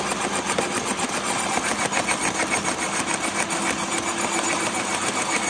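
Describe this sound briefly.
Electric roller-type garden shredder (Parkside PWH 2800 B2) running continuously, with a steady motor hum over a dense rattle.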